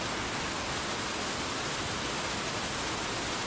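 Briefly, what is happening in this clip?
Raven Cliff Falls' waterfall pouring down the cliff at close range: a loud, steady, unbroken rush of falling water.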